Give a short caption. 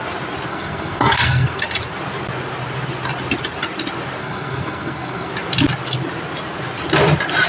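Scattered light clicks and knocks as gloved hands handle wires and the plastic lid of an electrical enclosure, fitting leads to the indicator lamps mounted in the lid.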